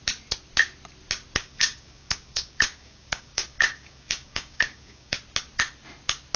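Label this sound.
hand claps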